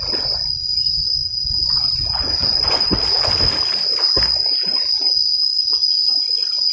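Insects shrilling steadily and high-pitched, with water splashing and sloshing as a man wading chest-deep in a pond ducks under the surface, about one and a half to three and a half seconds in and again briefly near the end.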